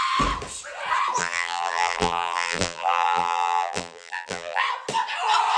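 A person screaming in long drawn-out cries, over a string of sharp knocks or bangs at uneven intervals.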